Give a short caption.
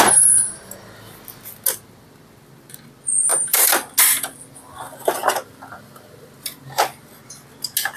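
Irregular clicks, clacks and knocks of plastic and metal parts being handled as an Epson LQ-2190 dot-matrix printer is taken apart, with a few louder knocks among lighter ticks.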